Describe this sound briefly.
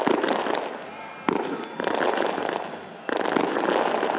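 Fireworks going off.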